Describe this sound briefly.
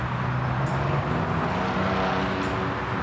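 Motorcycle engine running as it approaches along the street, a low steady engine drone.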